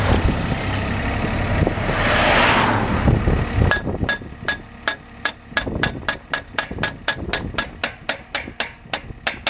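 Post driver's hammer striking a steel crash-barrier post, an even run of sharp, ringing metallic blows about three or four a second, starting about four seconds in. Before it there is steady traffic noise that swells as a vehicle passes.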